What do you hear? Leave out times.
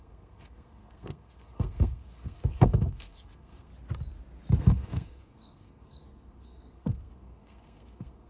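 A small bird singing short runs of quick, high chirps, each run of four to six notes, repeated several times. Over it come irregular loud thumps and low rumbles.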